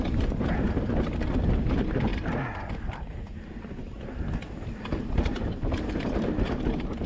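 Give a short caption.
Trek Slash mountain bike on Bontrager Kryptotal tyres descending a dirt forest trail. The tyres rumble over roots and stones, with frequent knocks and rattles from the bike, over a heavy low rumble.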